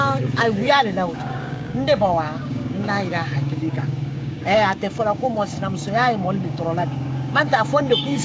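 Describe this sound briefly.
Two women in conversation, speaking Malinké, over a steady low hum like a distant engine.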